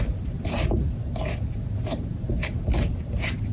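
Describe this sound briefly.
Silicone spatula scraping and folding a soft flour dough against a ceramic bowl: a run of soft, irregular scrapes and taps.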